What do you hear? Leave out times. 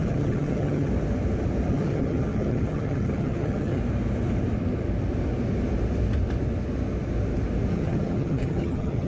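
A car driving steadily along a highway, heard from inside: a constant low rumble of road and engine noise.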